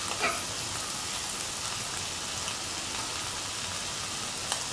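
Rice and tomato masala sizzling gently in a pan on low flame, a steady hiss, with a couple of faint clicks, one about half a second in and one near the end.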